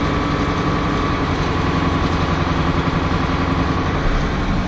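Cat 225DLC excavator's diesel engine running steadily while the operator slowly moves the arm back.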